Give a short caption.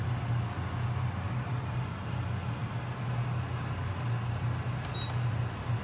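American Home induction cooktop's control panel beeping at button presses.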